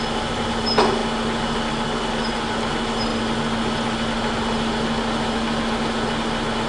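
Bridgeport milling machine running slowly with a steady hum while an adjustable boring head cuts the bore of a throttle body spacer, throwing off curled chips. A single sharp tick about half a second in.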